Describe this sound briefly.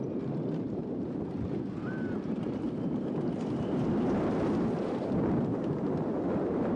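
Wooden roller coaster train running over the track, heard from aboard the train.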